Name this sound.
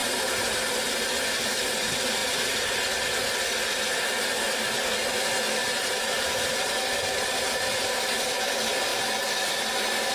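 steam locomotive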